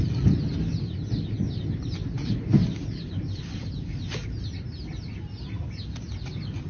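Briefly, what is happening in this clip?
A cleaver slicing through an onion onto a wooden chopping board.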